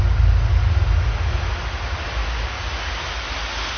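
Cinematic sound-design effects: a deep bass rumble left by a sub-drop that fades over the first couple of seconds, then a hissing whoosh that swells toward the end with a faint rising whistle.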